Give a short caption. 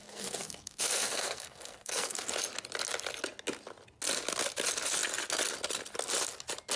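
Metal fork scraping and chipping at slabs of freezer frost ice in a plastic freezer drawer.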